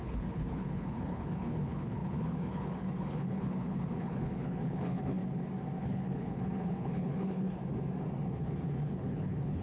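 TECO Line electric streetcar running along its track, heard from inside the car at the front: a steady low rumble.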